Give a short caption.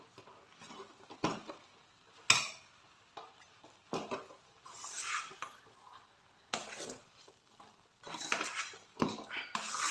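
A steel spoon stirs and mashes rice flour into hot water in a pan as it thickens into dough. The spoon scrapes and knocks against the pan in irregular strokes, with a few sharper knocks.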